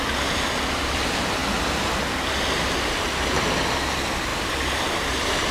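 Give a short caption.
Steady wash of small sea waves, an even hiss with no bird calls.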